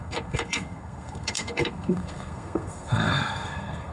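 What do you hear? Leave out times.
Scattered clicks and knocks from handling the controls of a Cub Cadet 125 garden tractor before it is started.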